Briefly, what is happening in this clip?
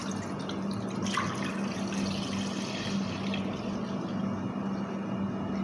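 Milk pouring in a steady stream from a plastic bottle into an aluminium pot, splashing as the pot fills.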